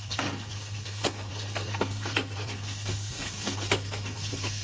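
Automated angle-valve assembly machine running: a steady low hum under irregular metallic clicks and clacks as its clamps and rotary table work.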